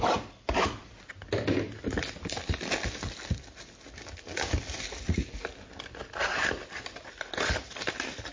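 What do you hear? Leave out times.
A cardboard trading-card hobby box being opened and its baseball card packs handled and torn open: irregular crinkling, rustling and tearing of the shiny pack wrappers and cardboard flaps, with many sharp crackles.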